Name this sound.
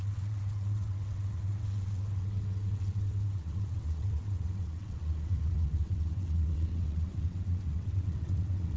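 rumble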